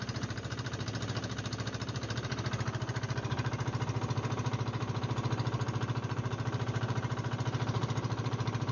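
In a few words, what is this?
boat engine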